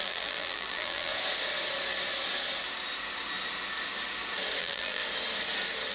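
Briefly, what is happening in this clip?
Electric hand-held rotary grinders running as jade is carved, a steady high whining and grinding noise.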